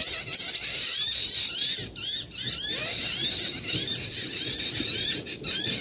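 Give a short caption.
Bird-call recording of noisy sogon calls played from an MP3 player as a trapping lure: a dense, rapid chatter of short high chirps that keeps on without a break.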